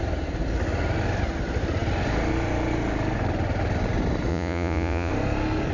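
Motorcycle engine running as the bike pulls away from a stop and rides on along the road, its pitch rising a little twice as it picks up speed, under a steady rumble of wind on the microphone.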